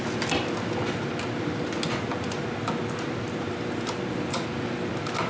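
A few faint, scattered clicks and ticks of a duplex wall receptacle and its wires being handled at the screw terminals while a wire is taken off, over a faint steady hum.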